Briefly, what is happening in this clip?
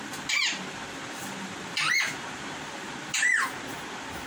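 Young Indian parakeet screaming.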